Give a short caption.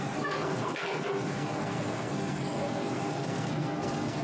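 Steady kitchen background of hiss with a constant hum.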